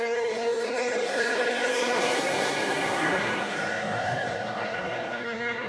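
Radio-controlled model airplane engine running in flight, a high-pitched steady drone that swells and bends in pitch as the plane passes, loudest a little over one and a half seconds in.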